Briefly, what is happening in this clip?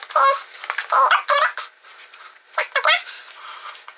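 A new Mickey-shaped plastic foam soap pump is pressed several times to prime it until foam comes out.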